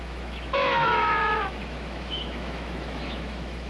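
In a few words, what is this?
animal call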